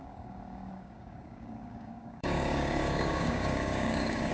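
Small outboard motor on an inflatable dinghy running steadily, faint and distant at first. About two and a half seconds in it becomes suddenly much louder and closer, a dense steady engine drone.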